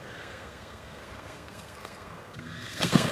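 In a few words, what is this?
shovel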